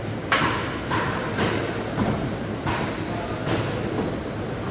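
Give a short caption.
Sharp knocks at uneven intervals of a knife or cleaver chopping through stingray on a cutting board.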